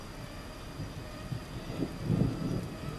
Tangará, Rio Acima - MG, 34300-000, Brasil - Mosquitoes and light rain with thunderstorms
Evening in the interior of Minas Gerais, Brazil.
Mosquitoes and light rain with thunderstorms.